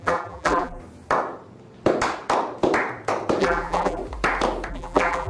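Hand clapping: a few slow single claps, then from about two seconds in several people join and the claps come faster and closer together, a slow clap building up.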